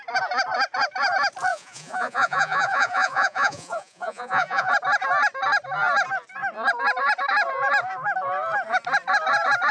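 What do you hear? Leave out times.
Canada goose calls blown hard and fast, several at once: a nearly continuous run of loud honks and clucks meant to turn passing flocks toward the decoys.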